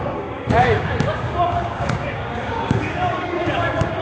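A basketball bouncing on a hard court: a handful of sharp, irregularly spaced bounces, the loudest one just under a second in, among players' voices.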